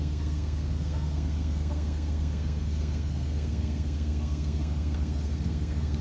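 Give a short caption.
Piston engine and propeller of a Socata TB200 light aircraft running steadily in flight, a loud, even, low drone that does not change.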